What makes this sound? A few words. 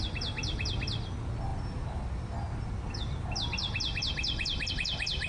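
bird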